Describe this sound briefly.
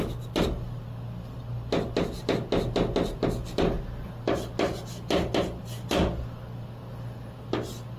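White chalk in a holder writing on a green chalkboard: quick clusters of sharp tapping and scratching strokes as characters are written.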